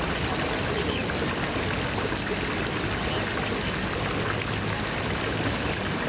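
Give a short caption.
Water jets from stone dragon-head spouts falling and splashing into a pond in a steady, unbroken rush.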